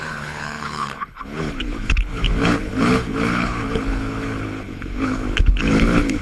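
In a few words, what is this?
ATV engine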